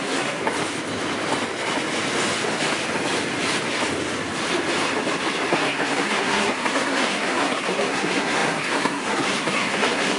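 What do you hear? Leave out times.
Train approaching and passing close by, its wheels clattering over rail joints.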